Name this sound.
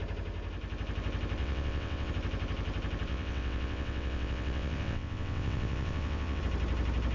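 boat engine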